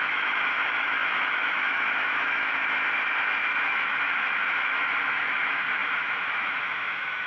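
KTM Duke 125's single-cylinder engine running as the motorcycle rides along, under a steady rush of wind and road noise at the outside-mounted camera. The sound eases off a little near the end.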